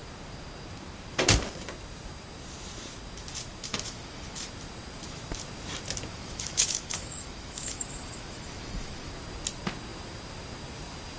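A cat moving about a plastic-framed play tent and a paper bag: scattered light clicks, taps and rustles, with one louder thump about one and a half seconds in.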